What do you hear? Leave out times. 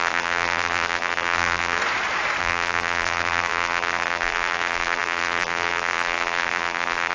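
Large concert audience applauding, a dense, steady mass of clapping that holds at an even level throughout.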